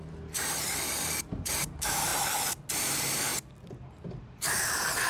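Aerosol cleaner spray hissing into a throttle body in five short bursts, each under a second long. The second burst is very brief, and the last comes after a pause of about a second.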